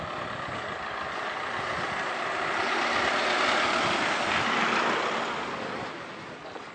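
A small van driving past close by, its engine and tyre noise swelling to its loudest about halfway through and then fading away.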